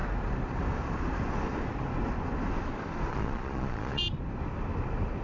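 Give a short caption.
Yamaha MT-15's 155 cc single-cylinder engine and exhaust running steadily while the bike cruises on the highway, with three short clicks along the way.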